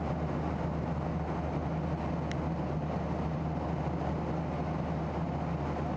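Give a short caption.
Airliner cabin noise in flight: a steady low drone of engines and airflow with an even rushing hiss.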